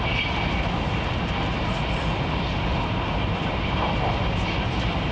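Cabin noise inside a Taiwan High Speed Rail 700T trainset running at speed: a steady low rumble with a hiss above it, unchanging throughout.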